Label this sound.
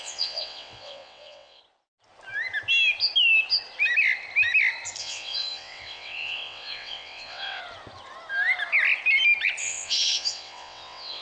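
bird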